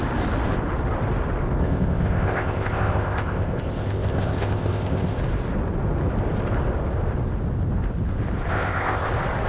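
Steady wind rumble on the microphone of a skier moving down a groomed slope, with skis hissing and scraping over the snow in stretches, longest about halfway through and near the end.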